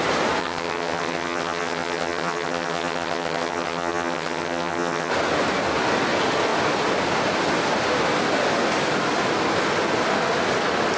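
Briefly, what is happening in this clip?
Swimmers splashing through a freestyle race: a steady rushing wash of water with echoing voices mixed in, in a reverberant indoor pool hall.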